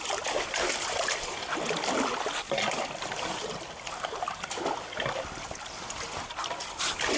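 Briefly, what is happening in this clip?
Creek water splashing and sloshing irregularly as people wade thigh-deep and work debris with a long-handled pole, over a steady trickle of flowing water.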